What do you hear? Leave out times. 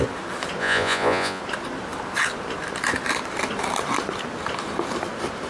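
Foil lid being peeled off a plastic dessert pot: irregular crinkling and crackling of the foil.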